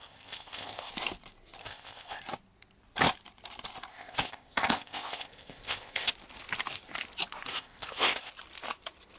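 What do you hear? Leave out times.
Wrappers being peeled off mini ice cream cones by hand: irregular crinkling and tearing.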